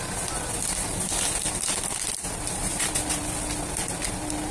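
Thin plastic glove crinkling as a gloved hand shakes seasoning over ground beef in a pot, over light sizzling and crackling of the meat frying.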